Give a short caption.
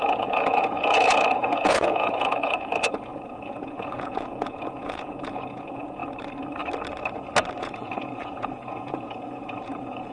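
Bicycle riding noise picked up by a handlebar-mounted camera: tyre rumble with knocks and rattles from the bike.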